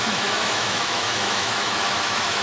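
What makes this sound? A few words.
fountain firework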